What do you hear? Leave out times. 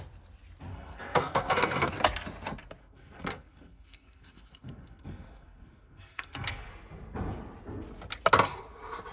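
Hand tool work on a car's hybrid battery pack: irregular sharp clicks and knocks of a metal tool against the battery's metal casing and plastic ducting, with stretches of scraping and handling noise.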